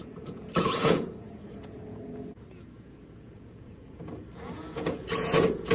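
Cordless drill driving screws through steel L brackets into a pickup bed's sheet-metal side, in two short bursts: one about half a second in, a longer one about four seconds in.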